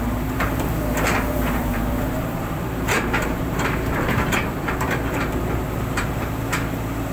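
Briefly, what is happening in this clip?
Hitachi long-reach excavator's diesel engine running steadily under hydraulic load, its pitch shifting slightly as the arm works. Repeated metallic clanks and knocks come from the bucket and boom linkage as it digs and dumps.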